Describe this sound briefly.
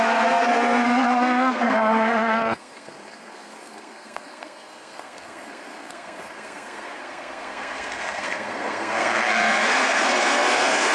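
Rally cars at full throttle on a special stage.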